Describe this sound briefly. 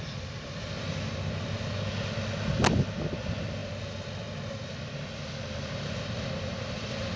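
Komatsu PC360LC tracked excavator's diesel engine running steadily as it digs and swings loads of dirt, with a steady whine above the engine note.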